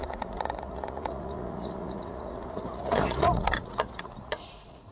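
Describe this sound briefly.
Car engine and road noise heard from inside the cabin as the car pulls away, speeds up and slows to a stop.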